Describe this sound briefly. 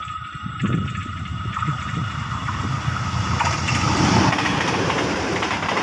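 Passenger train passing close by at speed: the locomotive's engine rises as it comes past.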